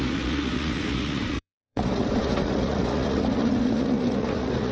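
A Ropa Tiger 6S sugar beet harvester running at work: a steady engine drone with a whining tone above it that wavers slightly in pitch. The sound cuts out briefly twice.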